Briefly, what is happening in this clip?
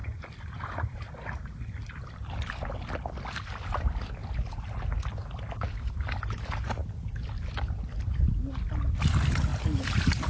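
Bare feet squelching and slapping through wet mud in irregular steps, over a steady low rumble.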